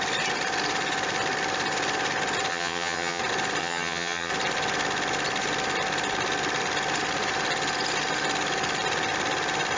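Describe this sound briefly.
Steady machine-like whirring with a constant high hum over hiss, unchanging in level and pitch.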